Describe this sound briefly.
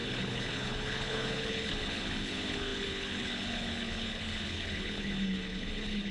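Sunbeam Tiger race car's Ford V8 at racing speed, heard from the cockpit. The revs climb and drop repeatedly as it is driven hard, over a steady rush of wind and road noise.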